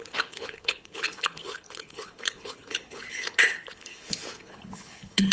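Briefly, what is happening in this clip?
Close-miked chewing and wet mouth sounds of a person eating Swedish meatloaf and boiled potatoes, with a knife and fork clinking and scraping on a china plate.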